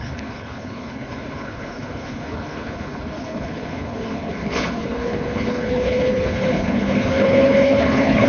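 Locomotive-hauled passenger train with a driving control car at the front pulling into the platform, its rumble growing steadily louder as it approaches. A faint rising whine runs through the middle, and the wheel noise of the coaches swells as they pass close near the end.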